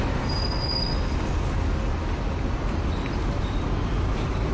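Outdoor street ambience: a steady low rumble and hiss, with a faint brief high tone about half a second in.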